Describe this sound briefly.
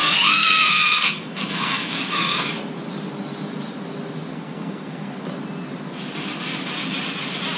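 Axial Capra 1.9 RC rock crawler's electric motor and gear drive whining in bursts as the throttle is worked, the pitch wavering up and down with speed.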